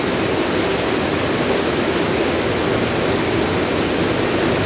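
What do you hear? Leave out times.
Steady, even hiss of background noise with no distinct events.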